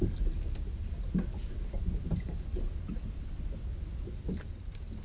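Outboard motor of a small fishing boat running at trolling speed, a low steady rumble, with faint scattered knocks.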